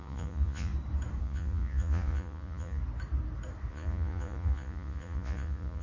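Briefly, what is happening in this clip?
Antique Lenzkirch-style German mantel clock by Mueller & Co ticking steadily as its pendulum swings, with a few louder clicks among the even ticks.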